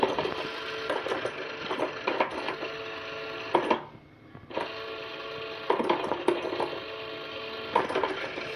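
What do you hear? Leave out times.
Battery-powered motorised peekaboo cat toy (a plastic dome) whirring steadily, with rapid plastic clicks and rattles as a cat bats into its holes.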